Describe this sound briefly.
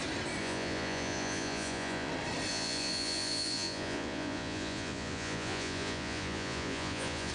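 Norfolk Southern freight train led by two GE Dash 9-44CW diesel locomotives: the lead unit's horn sounds in several blasts.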